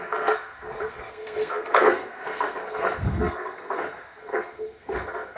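Spatula stirring whole shallots, tomato and green chillies in a non-stick pot: faint, irregular scrapes and knocks, with a soft thud about three seconds in.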